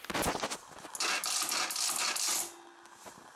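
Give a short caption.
Yamaha Majesty 125 FI scooter being cranked over again and again without starting.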